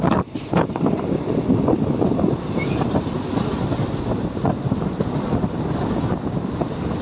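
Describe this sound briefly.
Passenger express train running on the track, a steady rumble with irregular knocks of the wheels over the rails.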